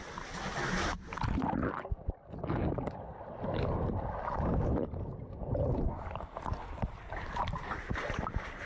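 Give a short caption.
Sea water splashing and sloshing right at a waterline camera.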